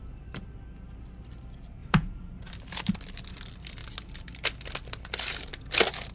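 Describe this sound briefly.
A 2018-19 Donruss basketball card pack being torn open.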